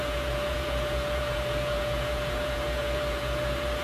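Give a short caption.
Steady low electrical hum and hiss with a thin, steady whine held at one pitch: background noise of the recording, with no other sound.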